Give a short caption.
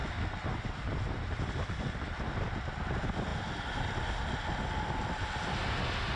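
Wind rushing and buffeting over the microphone at downhill longboard speed, about 60 to 75 km/h, with a steady hiss of wheels rolling on asphalt.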